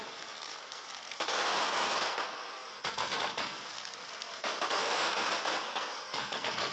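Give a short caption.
Aerial fireworks display going off.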